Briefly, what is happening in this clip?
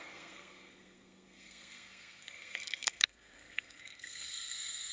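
Underwater sound of a scuba diver breathing out through the regulator, bubbles rushing and hissing up past the camera.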